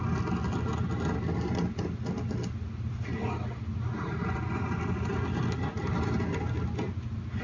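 KA-BAR Becker BK2 knife blade shaving thin curls down a wooden stick to make a feather stick: faint, repeated scraping strokes with short pauses between them.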